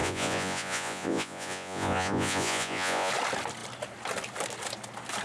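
Irregular sharp knocks and bumps with rustling and splashy noise as muskies are handled in a trap net on the floor of an aluminum boat.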